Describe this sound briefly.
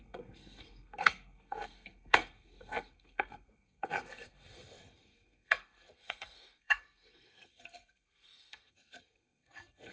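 Black plastic spoon scraping and knocking against a frying pan, a run of short rasping scrapes as pasta is scooped up from the pan.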